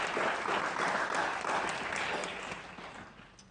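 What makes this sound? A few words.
applause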